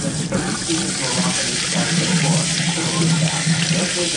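Water running steadily from a kitchen sink tap into the basin during a dog's bath.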